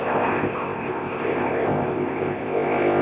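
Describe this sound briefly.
Jet engines of an Airbus A330 climbing out after takeoff, a loud steady roar.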